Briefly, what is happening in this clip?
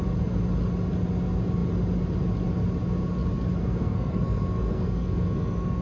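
Steady roar of a Boeing 717-200's rear-mounted Rolls-Royce BR715 turbofan and airflow, heard inside the cabin on approach.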